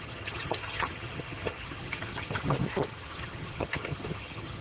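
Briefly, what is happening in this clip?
Stones clicking and knocking against each other as hands lift and shift rocks in a shallow, muddy stream bed, with wet scraping and dabbling in the mud between them.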